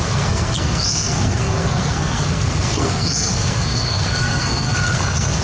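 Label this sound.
animal call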